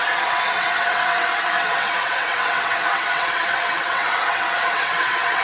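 Ingco corded electric paint spray gun running steadily: a constant motor whine over the hiss of air and atomised finish.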